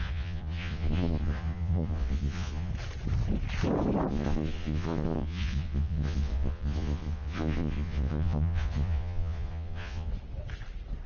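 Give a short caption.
Footsteps crunching and crackling through dry harvested crop stubble and straw, a steady run of short crisp steps over a constant low rumble.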